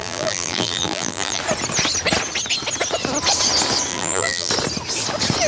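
Dry leaf litter crackling and rustling under young squirrel monkeys scampering and wrestling, with a run of short high-pitched squeaks and chirps from the monkeys.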